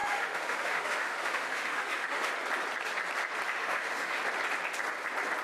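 Congregation applauding steadily: many hands clapping together.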